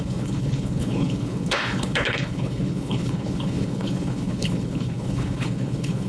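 Metal fork scraping and clicking against an aluminium foil food pan, with a few sharp clacks about two seconds in and lighter ticks later, over a steady low hum.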